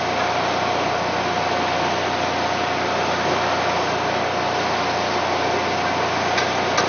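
A fishing boat's machinery running with a steady drone and a constant high hum. A few light clicks come near the end.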